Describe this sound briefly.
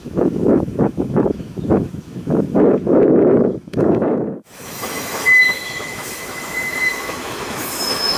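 A diesel railcar pulling away from a station platform.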